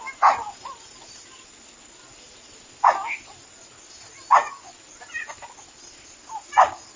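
A dog barking in the distance, about six short barks at uneven intervals, the first three close together. Beneath them runs a steady high buzz of insects.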